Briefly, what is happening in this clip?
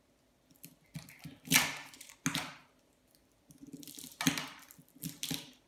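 A small hand tool scraping, prying and clicking at the coil of a nebuliser's pump motor, with irregular scratches, knocks and clatters as the motor is handled on the table. The coil's winding turns out to be aluminium wire rather than copper.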